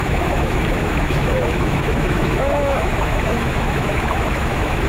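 Steady low rumble and hiss of outdoor background noise with no clear single source. Two faint short calls are heard, about one and a half and nearly three seconds in.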